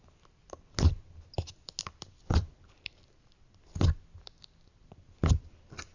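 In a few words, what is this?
slime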